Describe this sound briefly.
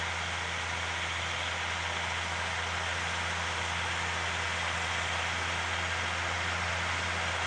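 Fendt 712 tractor's diesel engine running steadily while pulling a rotary power harrow and seed drill across the field, growing slowly louder as it approaches.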